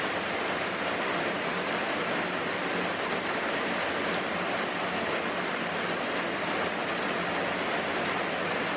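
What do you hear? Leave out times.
Heavy rain falling steadily on a bus shelter and the flooded street around it, heard from inside the shelter as a dense, even hiss.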